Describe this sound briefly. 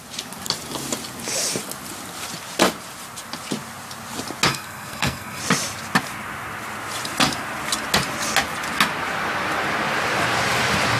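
Kick scooter clattering on asphalt.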